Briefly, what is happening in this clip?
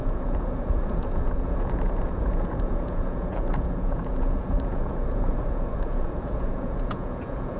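Steady low rumble of a Suzuki Every kei van's engine and tyres on snow, heard from inside the cabin as it drives slowly.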